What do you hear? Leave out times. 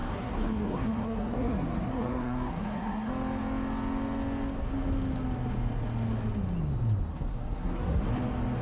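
Race car engine heard from inside the cabin, running hard on track.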